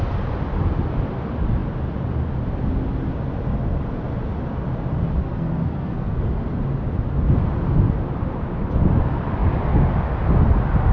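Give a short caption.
City street traffic with vehicles passing.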